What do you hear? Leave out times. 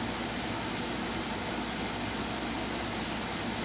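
Steady, unchanging mechanical drone with hiss, like a running engine or machine.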